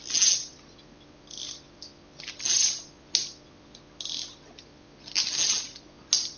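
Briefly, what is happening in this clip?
Goture 7/8 fly reel's click-and-pawl drag ('chicharra') ratcheting in a series of short, high-pitched bursts as the spool is turned by hand.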